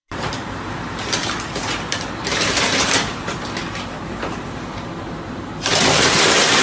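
Paper bag rustling and crinkling loudly about five and a half seconds in as a cat pounces on it and knocks it about on a wooden floor. Before that there are only faint scattered taps and light rustles.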